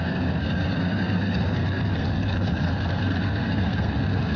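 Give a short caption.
Outlaw karts' single-cylinder engines racing around an indoor dirt track, heard first from trackside as an even drone.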